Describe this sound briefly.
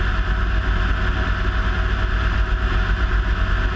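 CH-7 Kompress ultralight helicopter in steady low-level flight: its engine and rotor run at a constant pitch with a heavy low drone, heard close up from a camera on the landing skid.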